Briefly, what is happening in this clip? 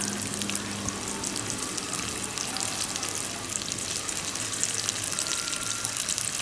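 Chopped onions sizzling in hot salted palm oil in a pan: a steady frying hiss with fine crackles.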